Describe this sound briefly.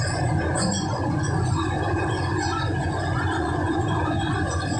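Empty glass bottles clinking against one another as they crowd along a factory conveyor, with scattered sharp clinks over a steady mechanical hum and a constant high whine from the conveyor machinery.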